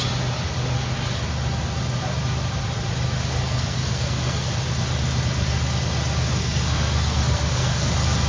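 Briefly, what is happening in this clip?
The GE diesel engine of CSX ES44AH 857, a mid-train DPU locomotive on a coal train, runs with a steady low hum that grows louder as the unit approaches and draws alongside. Under it is the rolling rumble of coal hopper cars passing.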